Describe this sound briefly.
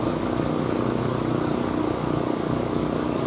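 A steady boat-engine drone over a continuous wash of surf and wind noise.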